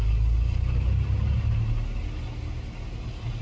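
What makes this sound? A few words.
wind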